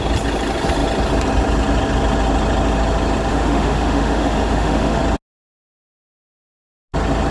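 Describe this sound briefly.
Vehicle engine idling with a steady hum.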